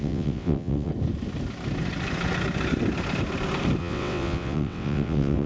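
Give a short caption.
Wind buffeting the microphone, with a Mazda 3 hatchback driving slowly past.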